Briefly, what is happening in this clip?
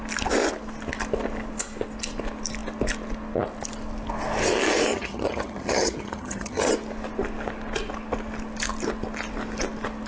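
Close-miked eating: a person biting and chewing food with many short, sharp mouth clicks and smacks, and a steady low hum underneath.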